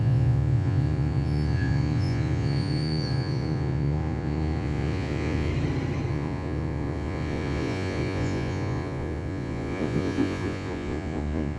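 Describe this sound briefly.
Caltrain commuter train's bilevel passenger cars rolling past close by.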